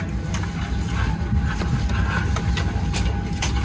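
Steady low rumble inside a vehicle cabin, with a faint steady whine and a few sharp clicks, the loudest near the end.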